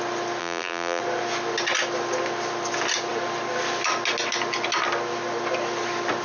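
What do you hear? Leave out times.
Wrench working the nut on a rifling machine's drive gear while the gear is being changed: sharp metal clicks and clinks in small clusters.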